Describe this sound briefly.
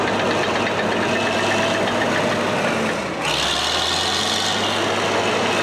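Fiat Allis AD14-C crawler dozer's diesel engine running steadily at full power under heavy load, pulling a leveling blade through hard ground.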